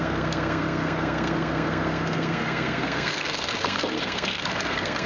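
A hydraulic log splitter's motor and pump run with a steady hum. About three seconds in, the hum gives way to crackling and splintering as the ram drives a log against the wedge and the wood splits.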